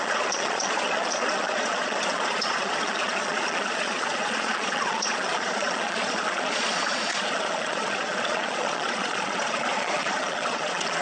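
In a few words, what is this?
ambience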